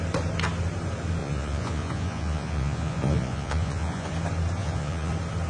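Steady low mechanical hum of running machinery in a large kitchen hall, with a few light knocks and clicks as cardboard sweet boxes are handled and packed.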